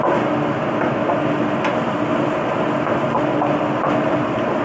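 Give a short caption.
Stir-fry of vegetables and squid sizzling steadily in a wok, with scattered sharp clicks and scrapes of the utensil against the wok as it is stirred.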